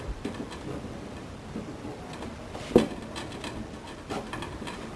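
Light taps and clicks of hands pressing strips of blue tape over freshly glued binding on the rim of an archtop guitar's body, with one sharper knock about three seconds in.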